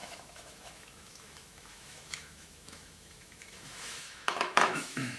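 Hands handling a headset, with soft rustles and small clicks. About four and a half seconds in comes a short cluster of loud rustling and knocks.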